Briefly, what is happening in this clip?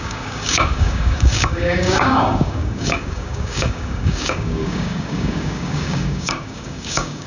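Kitchen knife chopping vegetables on a wooden cutting board.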